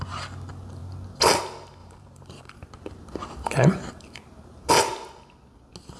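Coffee slurped hard off a tasting spoon, twice: short, loud sprays of air and liquid about a second in and again near the end, the forceful aspirating slurp used in coffee cupping.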